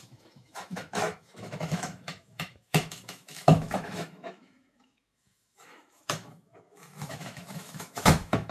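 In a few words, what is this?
cardboard box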